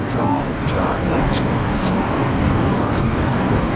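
A marker pen writing on a whiteboard, a handful of short, scratchy strokes, over a steady, loud background noise.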